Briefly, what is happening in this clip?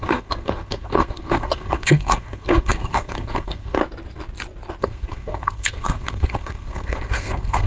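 Close-miked chewing and biting of rice and side dishes from a nasi padang meal eaten by hand: irregular wet mouth clicks and smacks with occasional crunches.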